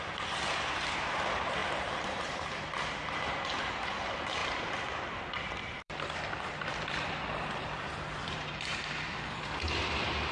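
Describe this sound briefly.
Hockey skate blades scraping and carving on rink ice, with light taps of stick on puck, over a steady low rink hum.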